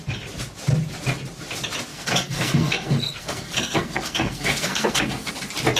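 Irish Wolfhound puppies pawing and scrabbling at the wooden boards of their pen: a steady patter of claw scratches and knocks, mixed with low puppy whimpers.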